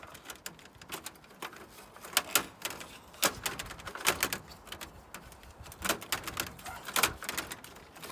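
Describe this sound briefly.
Gas dryer's sheet-metal front panel and control-panel parts being worked apart by hand: irregular clicks, knocks and rattles as wiring and plastic clips are pulled and pried loose.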